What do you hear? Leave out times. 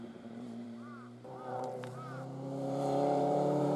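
Sport motorcycle engine revving through a series of bends, its pitch repeatedly climbing under acceleration and dropping as the throttle rolls off.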